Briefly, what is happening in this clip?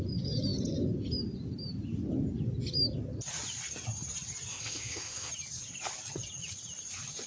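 Birds chirping over a low rumble.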